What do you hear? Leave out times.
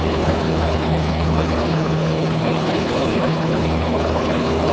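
Piper Cherokee PA-28-180's four-cylinder Lycoming engine and propeller at full takeoff power, heard from inside the cabin. The engine runs steadily with a deep drone through the takeoff roll and climb-out.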